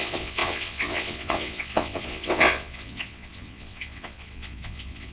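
Small potato cubes sizzling in hot oil with mustard seeds and urad dal, a steady frying hiss. A metal slotted spoon stirs them, giving a few sharp clicks against the pan; the loudest comes about two seconds in.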